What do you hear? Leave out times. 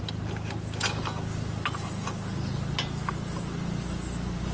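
A handful of light, scattered metallic clicks and taps as an old brake pad is set against a brake caliper piston and a G-clamp is positioned over it, over a steady low hum.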